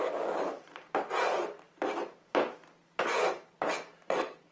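A knife blade scraped across a plastic cutting board, pushing chopped dried cranberries and raisins together. There are about seven separate scraping strokes, each starting sharply and fading.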